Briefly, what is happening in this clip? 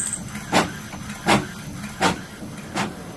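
Inkjet printer running.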